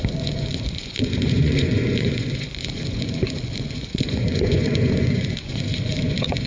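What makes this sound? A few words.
underwater water noise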